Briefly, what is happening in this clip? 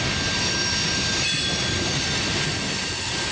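Freight train's coal hopper cars rolling past on steel wheels: a steady rumble of wheels on rail with a steady high-pitched wheel squeal over it.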